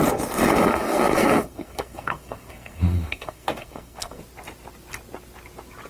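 A man slurps a mouthful of chewy kudzu cold noodles in one long, loud slurp lasting about a second and a half. He then chews with small, wet clicking sounds, giving a brief low hum about two and a half seconds in.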